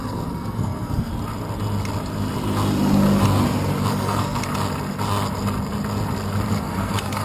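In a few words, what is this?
wind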